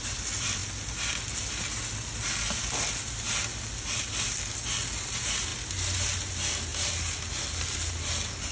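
Herb butter sizzling on split lobster tails grilling over a charcoal fire, a steady hiss with many small crackles.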